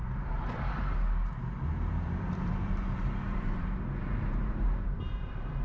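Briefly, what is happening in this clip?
Car driving on city streets: a steady deep road and engine rumble.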